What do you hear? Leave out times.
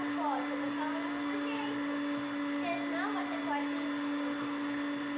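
Electric hand mixer running at a steady speed, its beaters whipping chantilly (whipped-cream powder beaten with cold milk) in a bowl. The motor gives a steady hum at one pitch.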